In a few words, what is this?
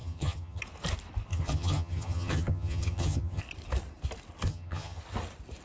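dough kneading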